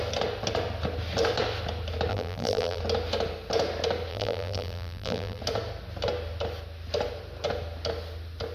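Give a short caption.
A rag rubbed back and forth by hand on a truck wheel rim while polishing.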